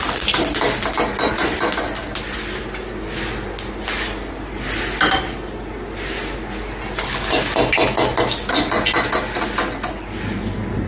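Metal spatula scraping and tapping in a steel kadai as fried boiled eggs are lifted out of hot mustard oil, with the oil sizzling faintly underneath. The scrapes and clinks come in three clusters.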